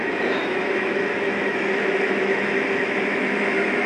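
Model train running on the layout: the steady drone of its sound-equipped diesel locomotives and rolling stock on the track, getting a little louder after about a second.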